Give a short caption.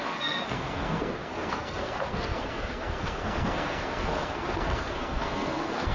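Sea water sloshing and splashing around a kayak as it is paddled.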